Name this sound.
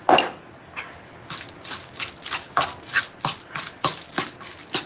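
pepper grinder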